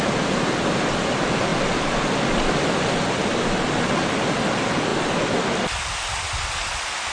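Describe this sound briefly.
Jungle river running steadily over rocks.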